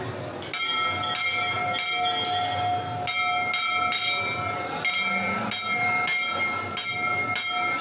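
Hanging metal temple bell struck over and over, starting about half a second in, at roughly two to three strikes a second, its ring carrying on between strokes as a steady tone.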